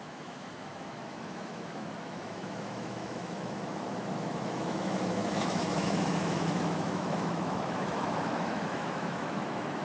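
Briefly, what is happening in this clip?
Street traffic: cars passing by.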